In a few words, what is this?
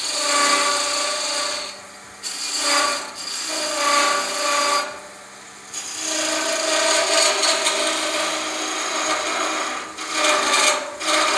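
wood lathe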